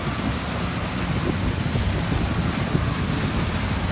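Suzuki Jimny wading through a ford: a steady rush of water splashing off its wheels and bow wave, with the engine running underneath and wind buffeting the microphone.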